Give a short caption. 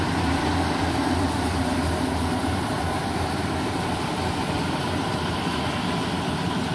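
Yanmar 850 rice combine harvester running steadily as it cuts and threshes rice, its engine and machinery giving a continuous hum.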